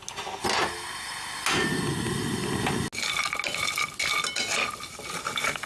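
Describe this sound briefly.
A knife chopping walnuts on a wooden cutting board, a run of quick sharp knocks.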